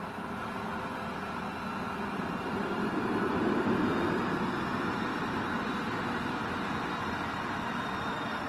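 Twin Williams FJ44 turbofan engines of a Cessna 525 CitationJet running on the ground: a steady jet rush with a thin turbine whine, swelling briefly about halfway through as the jet begins to taxi.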